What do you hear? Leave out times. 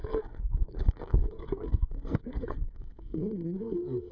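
Water sloshing and bubbling around a camera submerged in a swimming pool, heard as a heavy muffled rumble with irregular knocks.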